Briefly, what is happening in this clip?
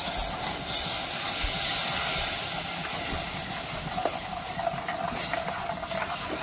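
Cold yogurt poured into a hot pan of oil-browned gram flour, hissing and sizzling as it hits.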